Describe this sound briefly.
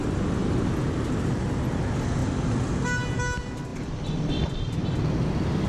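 Dense traffic noise from idling motorcycles and cars waiting at a stoplight.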